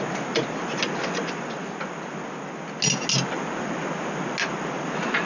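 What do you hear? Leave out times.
Irregular small clicks and taps of metal and plastic parts as a floppy drive is handled and taken apart by hand.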